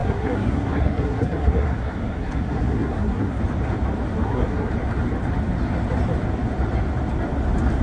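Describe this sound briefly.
Steady engine and road rumble heard from inside an intercity coach bus cruising on a highway, with faint voices in the background.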